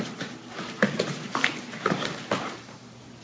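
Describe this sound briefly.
Dogs play-fighting.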